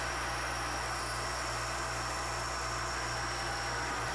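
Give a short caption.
Alexander Model 3A pantograph engraving and milling machine running, its spindle driving a small end mill around the outer edge of a metal watch-dial chapter ring. The sound is steady: a continuous high whine over a mechanical hum.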